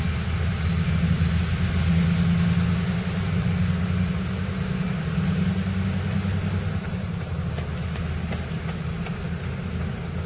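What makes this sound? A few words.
train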